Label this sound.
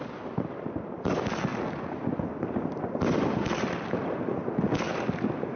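fireworks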